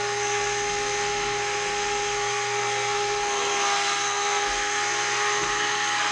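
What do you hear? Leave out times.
Seamer Down Now carpet seam tool's electric motor running steadily with a constant whine and a low hum.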